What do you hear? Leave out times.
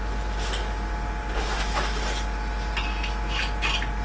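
Hand-assembly handling noises of 3D printer parts: irregular clicks, taps and rubbing of plastic and metal parts being fitted.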